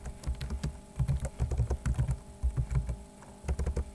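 Typing on a computer keyboard: a few short runs of key clicks with brief pauses between them, as a heading is typed into a text editor.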